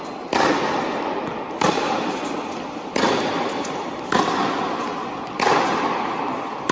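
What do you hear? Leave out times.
Tennis rally on an indoor hard court: a ball struck by rackets and bouncing.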